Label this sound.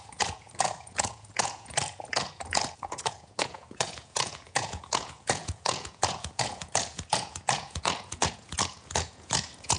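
horse hooves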